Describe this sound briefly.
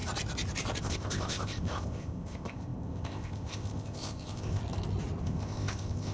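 A block of hard cheese being grated by hand over a pizza.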